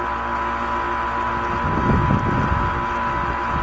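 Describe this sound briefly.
Pro Boat Alpha Jet RC jet boat's motor and jet drive running at steady speed, a steady high whine heard from on board.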